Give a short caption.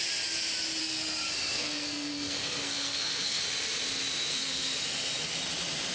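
WhiteKnightTwo carrier aircraft's turbofan jet engines running as it taxis past, a steady jet noise with whining tones that slowly fall in pitch.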